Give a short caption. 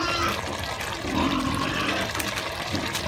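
Meat stew simmering in an aluminium pot over a fire, a steady bubbling, watery sound.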